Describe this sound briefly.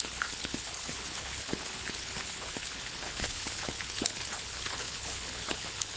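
Steady rain: an even hiss with many separate drops ticking sharply close by, over a faint low rumble.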